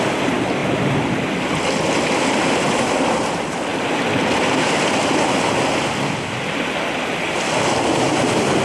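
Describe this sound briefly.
Ocean surf washing onto the shore, rising and falling in several surges.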